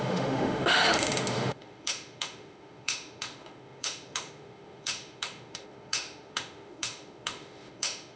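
Torque wrench ratcheting in short swings while cylinder head nuts are tightened. It gives sharp single clicks, about two a second and mostly in pairs, after a brief rustle about half a second in.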